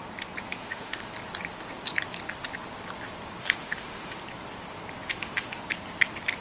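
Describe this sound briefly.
Ragdoll cat eating crushed dry food softened with hot water from a stainless steel bowl.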